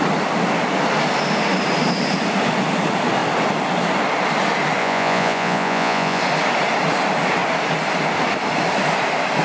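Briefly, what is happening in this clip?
An EF510 electric locomotive hauling a container freight train passes through a station at speed.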